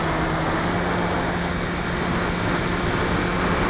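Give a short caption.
Electric model plane's motor and propeller, heard from a camera on board, running steadily with wind rushing past the microphone.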